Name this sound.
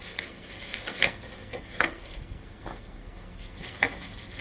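printer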